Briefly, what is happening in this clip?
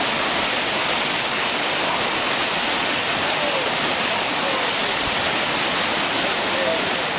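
River rapids rushing loudly and steadily, a continuous roar of whitewater around a standing wave.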